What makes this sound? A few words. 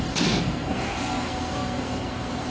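hand tools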